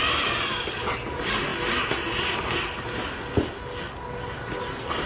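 Pair of small 12 V geared DC motors (Pololu 29:1) on a self-balancing robot whining and changing pitch as they drive the wheels back and forth to hold the robot upright, loudest just after it is pushed. There is one sharp knock about three and a half seconds in.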